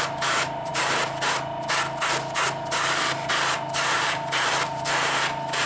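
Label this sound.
airbrush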